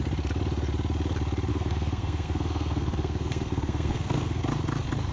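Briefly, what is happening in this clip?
Sport quad's single-cylinder four-stroke engine running steadily under way, with a few small knocks and rattles over it.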